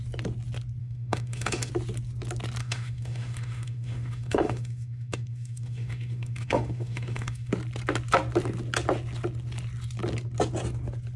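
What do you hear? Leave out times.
Hardened, dried-out powder reform blocks crunching and crumbling as they are squeezed by hand and cut with a scraper. Irregular dry crunches and crackles come in clusters. A steady low hum runs underneath.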